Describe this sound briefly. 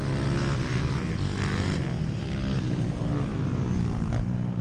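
Several pit bike engines racing on a dirt track, their pitch rising and falling as riders rev, shift and ease off, overlapping one another.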